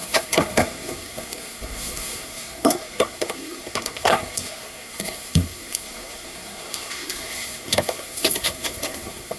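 Irregular light clicks and taps of a partly assembled smartphone and small parts being handled on a workbench. The loudest click comes about four seconds in, with a dull knock shortly after and a run of small ticks near the end.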